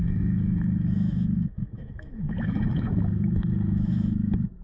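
A diver breathing through a regulator underwater: two long, rumbling exhalations of bubbles with a gurgling pause between them.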